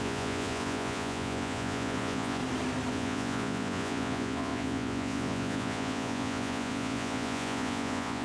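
Steady low hum of a motorboat engine running, over an even wash of noise.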